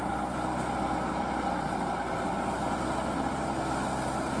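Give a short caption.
Diesel engine of a crawler-track rotary tiller running steadily under load while tilling a flooded rice field.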